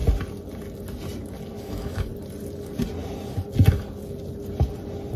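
Wooden spoon stirring flour and buttermilk in a ceramic bowl, with soft, irregular knocks of the spoon against the bowl.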